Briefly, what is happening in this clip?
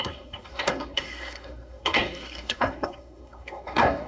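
Hand ratchet wrench with a 3/4-inch deep-well socket clicking and steel tools clinking while the jam nuts on a gooseneck hitch base's set screws are run tight: irregular clicks with a few louder metal clanks.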